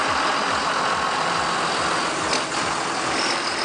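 Diesel engine of a John Deere tractor running steadily as it drives past close by, pulling a loaded parade wagon.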